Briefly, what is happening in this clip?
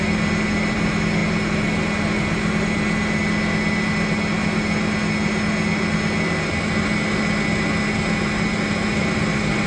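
Steady drone of an aircraft engine, a constant low hum with a high whine over it that does not change in pitch or level.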